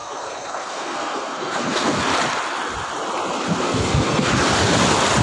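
Small waves breaking and washing in at the shoreline, swelling about two seconds in and again near the end, with wind buffeting the microphone.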